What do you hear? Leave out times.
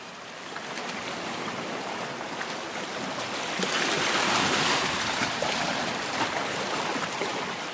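Small waves washing up on a sandy beach.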